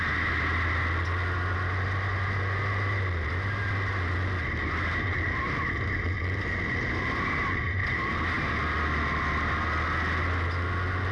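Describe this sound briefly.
A 602 sportsman dirt-track race car's small-block V8 crate engine running hard at racing speed, heard from on board the car.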